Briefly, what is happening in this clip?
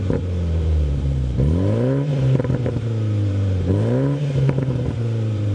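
2020 BMW Z4 (G29) two-litre four-cylinder engine revved repeatedly with the car standing still.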